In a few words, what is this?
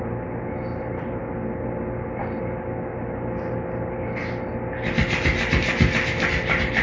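cat toy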